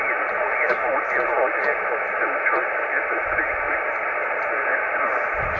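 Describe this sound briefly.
Single-sideband voice received on the 2.4 GHz band from a Yaesu FT-847 transceiver's speaker.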